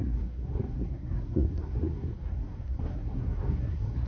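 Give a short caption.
Steady low rumble of a Mazda 5 rolling slowly over a gravel road, heard from inside the cabin: tyre and engine noise with scattered faint ticks of gravel.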